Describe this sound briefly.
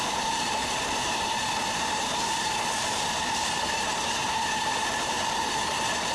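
Electric train running through a station.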